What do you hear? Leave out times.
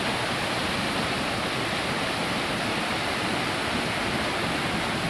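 Waterfall cascading down a broad sloping rock face: a steady, unbroken rush of water.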